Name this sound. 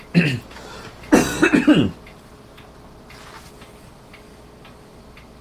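throat clearing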